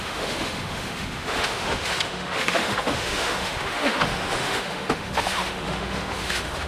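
Wind buffeting the microphone over rough water, with scattered splashes as a canoe is paddled through the choppy waves of a tidal bore.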